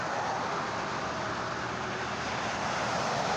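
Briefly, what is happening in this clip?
Highway traffic passing close by: heavy trucks and cars go by one after another.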